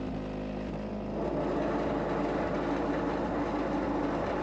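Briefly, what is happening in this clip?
Homemade oversized subwoofer built into a school bus's front bumper guard, playing a loud, steady, very deep bass rumble.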